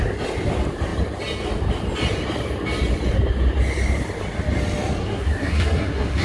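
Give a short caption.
Steady low rumble of outdoor background noise, with faint scattered clicks and hiss.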